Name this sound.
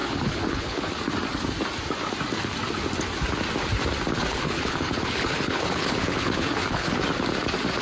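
rain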